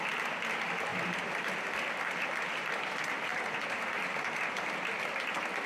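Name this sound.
audience applause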